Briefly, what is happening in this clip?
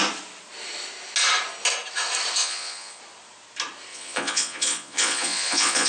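Hand handling of a small metal jig and wooden dowels on a drill press table: scattered light clicks and knocks.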